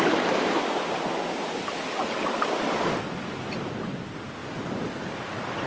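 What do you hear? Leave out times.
Strong gusting wind buffeting the microphone and waves rushing past the hull of a sailboat under reefed sail.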